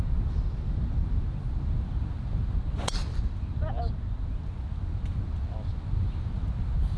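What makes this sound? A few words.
golf club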